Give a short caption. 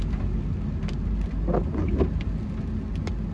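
Heavy rain falling on a moving car.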